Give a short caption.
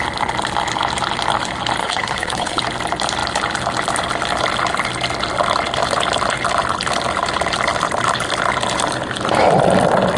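Keurig B140 commercial coffee maker brewing hot water into a mug.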